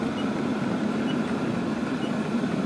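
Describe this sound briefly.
Ride-on miniature locomotive pulling a string of cars, running steadily as it rolls past.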